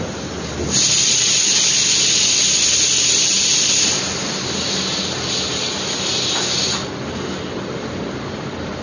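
A loud steady hiss that starts suddenly about a second in, drops to a softer hiss at about four seconds and cuts off at about seven seconds.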